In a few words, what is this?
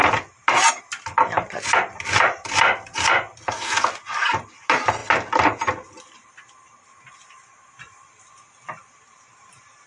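knife chopping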